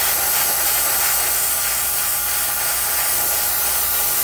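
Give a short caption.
Gravity-feed airbrush spraying paint: a steady, even hiss of air and paint mist that stops abruptly.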